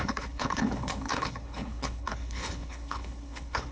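Plastic spatula scraping and knocking in a disposable aluminum foil pan, with foil crinkling: a quick run of sharp clicks, densest in the first second and a half, then a few scattered taps.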